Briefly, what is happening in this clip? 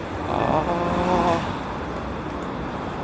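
Road traffic: a motor vehicle passes.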